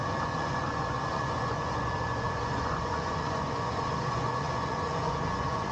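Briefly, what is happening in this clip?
Tractor-drawn row-crop planter running through corn stalk residue, heard close up from the planter frame: steady mechanical running noise with a held whine.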